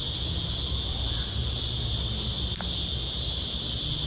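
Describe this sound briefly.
Steady, high-pitched insect chorus in the bush. Underneath runs a low hum that shifts in pitch, and a few sharp clicks come here and there.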